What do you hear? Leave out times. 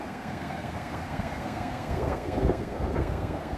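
Ocean surf breaking and washing up the beach as a steady roar, with wind buffeting the microphone.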